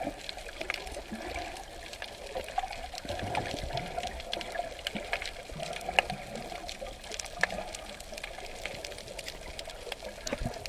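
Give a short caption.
Water sloshing and gurgling around a snorkeler's camera, heard muffled as if at or under the surface, with small clicks throughout.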